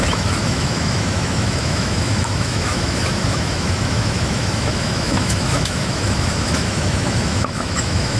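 Cleaver slicing raw pork on a wooden chopping block, with a few faint taps of the blade on the board, under a loud, steady rushing noise.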